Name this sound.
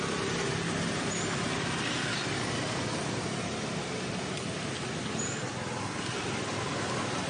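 traffic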